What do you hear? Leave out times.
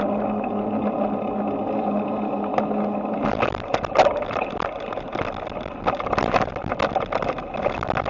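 Bicycle riding along: a steady rolling hum with frequent rattles and clicks from the handlebar-mounted camera jolting over the road.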